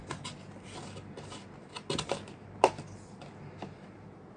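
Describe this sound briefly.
Soft knocks and clicks of items being handled and set down on a tabletop.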